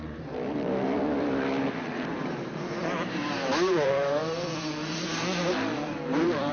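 250cc motocross race bike engines revving hard. The pitch climbs and drops again and again as the bike accelerates, shifts and backs off.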